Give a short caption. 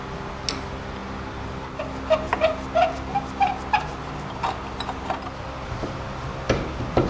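Scattered light metallic clicks and taps of hand tools on a front disc brake caliper as it is unbolted and worked off the rotor.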